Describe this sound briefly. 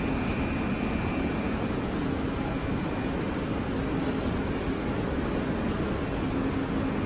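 New York City subway train running on the IRT Lexington Avenue line under a steady low running noise.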